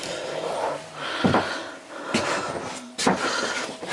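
Handling noise in a small room: a steady rustling, broken by three sharp knocks and clicks as tools and materials are picked up and set down.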